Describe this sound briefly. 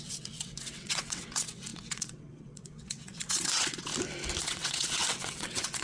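Topps baseball card pack wrapper being torn open at its crimped seam and peeled off, with many sharp crinkles and tears.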